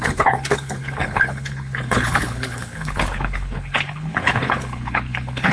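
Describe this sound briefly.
Jeep Gladiator crawling slowly over loose rocks: the engine runs at low revs, its note rising and falling as the throttle is worked, while the tyres crunch and knock on the stones in many sharp clicks.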